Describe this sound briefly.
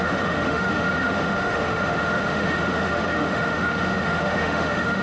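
Borewell drilling rig running at full work, drill pipe turning in the hole while water and cuttings spray out around it at the well head. A loud, even din with a steady high whine over it.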